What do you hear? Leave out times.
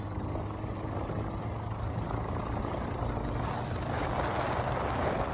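Motorcycle engine running steadily while riding, with a rushing noise that swells a few times.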